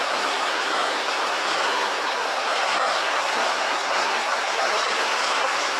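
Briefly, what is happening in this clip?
Steady rush of a river's flowing water. It starts fainter.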